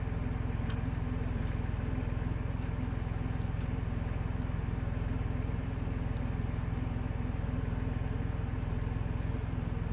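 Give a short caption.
Valtra A93 tractor's diesel engine running at a steady speed.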